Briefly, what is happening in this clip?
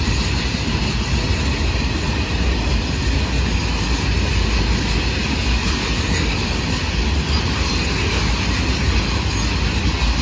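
Freight train wagons rolling past: a steady rumble and clatter of steel wheels on the rails.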